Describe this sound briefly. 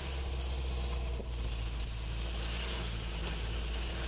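Jeep engine running during a ride, with heavy wind and road noise on the microphone.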